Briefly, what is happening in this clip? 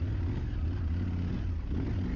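KTM 790 Adventure S's parallel-twin engine running steadily under way on a rocky dirt trail, over a steady rush of wind and tyre noise.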